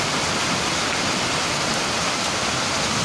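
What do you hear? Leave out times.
Hail falling heavily with rain, a steady dense pelting on the ground and surfaces with scattered sharper impacts.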